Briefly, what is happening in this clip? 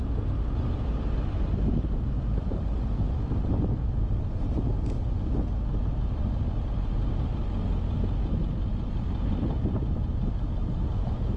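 A car's engine and tyre noise as it drives, a steady low rumble with a few soft knocks from bumps in the road.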